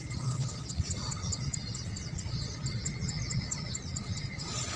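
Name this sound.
insects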